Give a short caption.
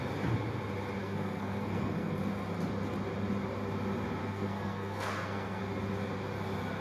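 Steady hum and drone of commercial bakery machinery, with three short sharp knocks spread through it.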